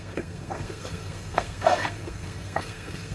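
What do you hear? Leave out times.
A steel spoon stirring a thick curry in an aluminium pot, clinking and scraping against the pot's sides at irregular intervals.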